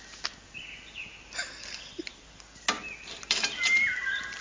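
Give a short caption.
Birds chirping in short whistled notes, with several sharp knocks and clicks scattered through.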